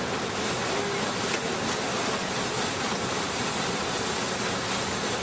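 Steady rush of a waterfall pouring into a churning whitewater pool.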